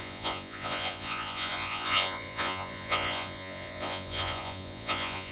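Metal spoon stirring sugar and water in a metal pan on the stove, scraping and clinking against the pan in irregular strokes as the sugar dissolves into syrup.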